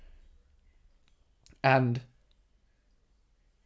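A quiet pause in a man's talk, with a few faint clicks and one short spoken word, "and", about two seconds in.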